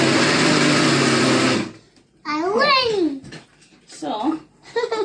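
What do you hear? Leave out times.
Oster countertop blender grinding raw chicken breast chunks into a paste, run in bursts.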